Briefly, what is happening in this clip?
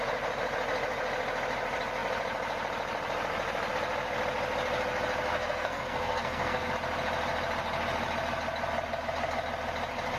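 Cummins ISX inline-six diesel engine of a 2007 Volvo VNL630 semi tractor idling steadily.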